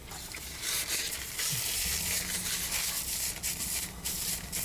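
Soft, irregular crackling and rustling from a fast-food chicken sandwich and its paper wrapper being handled, over a low steady hum.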